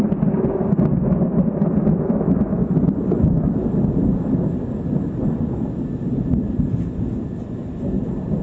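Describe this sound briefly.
Thunder from a dry thunderstorm: a long low rumble that rolls on and slowly dies away.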